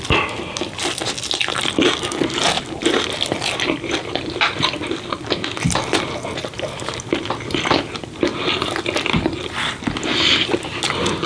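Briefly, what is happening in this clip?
Eating crispy fried food: crunching bites and chewing of breaded fried chicken and battered fried fish, with many small sharp crackles as the crust breaks and is torn apart.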